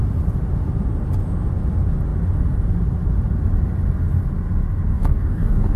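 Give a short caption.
Steady low rumble of a car driving at low speed, engine and tyre noise picked up by an onboard camera.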